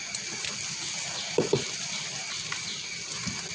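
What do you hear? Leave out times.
A machete chopping at the black ijuk fibre on an arenga sugar palm trunk.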